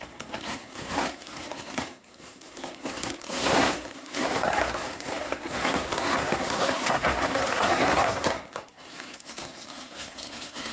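Plastic carrier bag crinkling as a load of blister-carded Hot Wheels cars is tipped out, the cards sliding and rustling as they pile onto a table. The rustle is busiest from about three to eight seconds in, then tails off.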